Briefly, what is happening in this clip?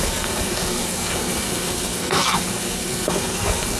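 Onions sizzling in a pot as a steady hiss, with a few scattered knocks of a chef's knife chopping garlic on a cutting board.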